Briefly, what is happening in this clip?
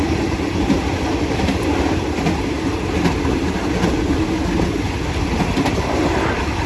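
Passenger train running along the track, heard from its rear carriage: a steady, loud rumble of wheels on rails and the carriage running.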